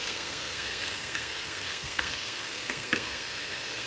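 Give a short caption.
Marinade-glazed chicken sizzling on a hot ridged grill pan, a steady hiss.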